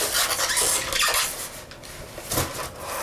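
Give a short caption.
Packing material rustling and rubbing: a thin foam wrap sheet pulled off an electric scooter's handlebar, and the handlebar scraping out of polystyrene packing foam.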